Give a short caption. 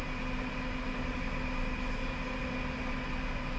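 Siemens Combino tram heard from the driver's cab: a steady electrical hum of several fixed tones over a low running rumble.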